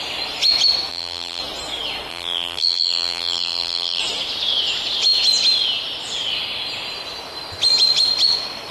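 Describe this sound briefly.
Birds chirping and calling in short bursts of quick, falling chirps.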